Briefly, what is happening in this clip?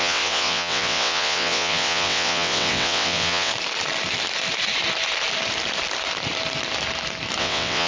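Heavy typhoon rain pattering on an umbrella and the wet ground, an even steady hiss, with a faint steady tone underneath.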